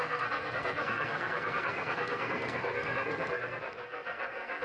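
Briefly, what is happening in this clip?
Model Flying Scotsman's DCC steam sound decoder playing a running steam locomotive through its onboard speakers.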